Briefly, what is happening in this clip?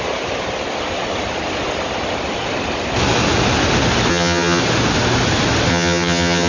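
Upper Spokane Falls on the Spokane River: whitewater rushing over the falls and rapids in a loud, steady rush of water noise.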